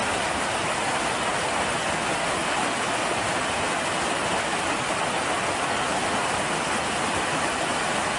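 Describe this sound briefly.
Steady rushing of flowing water.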